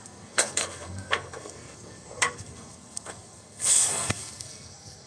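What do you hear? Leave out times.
Scattered knocks, clicks and clanks from hands-on work at a flatbed trailer's deck edge.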